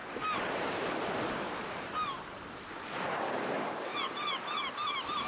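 Sea waves washing and breaking in two swells, with short chirping calls heard twice and then in a quick run near the end.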